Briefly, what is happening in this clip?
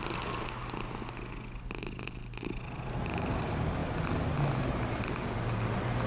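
Domestic cat purring.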